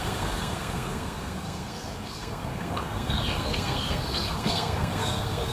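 A steady low outdoor rumble, with a run of short, high bird chirps starting about three seconds in.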